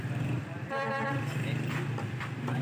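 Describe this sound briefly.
Meat cleaver chopping chicken on a wooden stump block, a few sharp knocks, over the steady running of street traffic.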